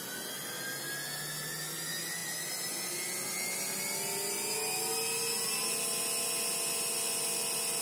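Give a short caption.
CNC milling machine spindle motor on a variable speed drive, whining as it speeds up toward a commanded 4000 rpm, holding a steady pitch.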